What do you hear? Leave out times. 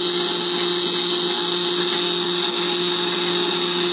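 Freshly cleaned and lubricated clockwork spring motor of an Edison Home Model D phonograph running, its governor and gear train spinning: a steady, even whir with several held tones.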